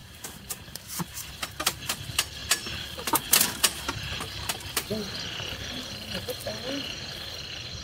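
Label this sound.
bamboo strips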